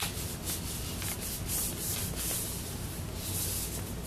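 Folded paper airplane rustling and rubbing under the fingers as its creases are pressed and handled, with a few faint crisp ticks of the paper.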